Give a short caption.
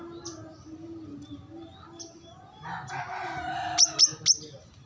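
Male brown-throated sunbird singing its territorial call to rivals.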